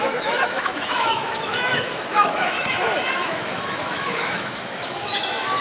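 Basketball bouncing on a hardwood court during live play, heard as scattered short knocks, with indistinct voices in the gym behind.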